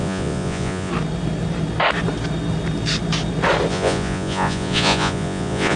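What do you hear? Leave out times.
Small kitchen handling sounds while pancake batter is poured onto a griddle and chocolate chips are dropped on: a few scattered clicks and knocks.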